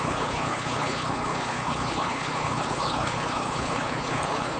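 Steady low mechanical hum, with faint short high chirps about once a second.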